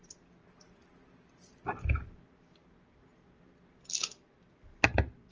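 Foil trading-card booster pack wrapper being handled and torn open: short crinkling, tearing bursts about 2, 4 and 5 seconds in, with small crackles and clicks near the end.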